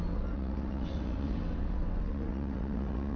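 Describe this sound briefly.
Hepco HLB95B backhoe loader's diesel engine running steadily under working load as the backhoe arm digs, its note shifting slightly a few times.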